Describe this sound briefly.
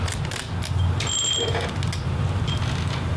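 Small clicks and metallic clinks of a screwdriver and a laptop's heatsink-and-fan assembly being unscrewed and worked loose by hand.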